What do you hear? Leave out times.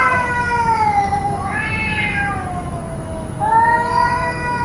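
Two domestic cats caterwauling at each other in an aggressive standoff: five long, drawn-out yowls that rise and fall in pitch.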